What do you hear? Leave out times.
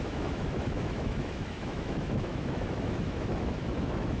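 Steady wind rushing over the microphone at the open window of a moving train, mixed with the train's running rumble.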